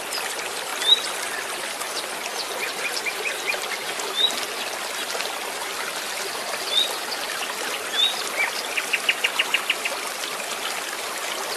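Shallow river flowing steadily over a stony bed, a continuous rushing babble. Small birds chirp above it now and then, including a quick run of about ten notes around eight and a half seconds in and another short series near the end.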